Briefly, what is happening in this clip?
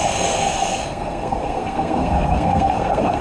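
Scuba regulator exhaling underwater.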